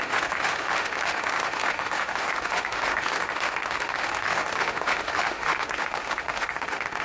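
Large crowd of runners clapping and applauding, thinning out near the end.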